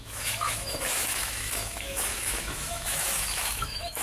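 Footsteps rustling and crunching through dry leaf litter, a few irregular steps, the loudest about a second in and again near three seconds.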